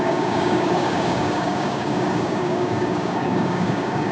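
Cruise boat's engine running steadily while moored at the pier: an even mechanical hum with a faint held tone over it.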